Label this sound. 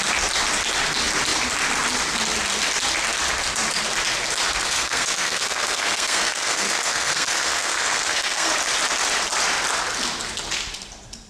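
audience applause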